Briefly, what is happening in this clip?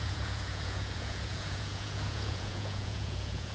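Boat under way: a steady low engine drone under the rush of water and wind buffeting the microphone.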